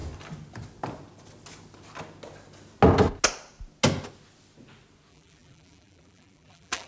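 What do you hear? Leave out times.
Scattered thuds and knocks, with a door banging, as someone moves about a room.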